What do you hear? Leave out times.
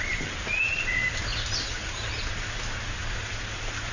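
Steady rain falling on a roof.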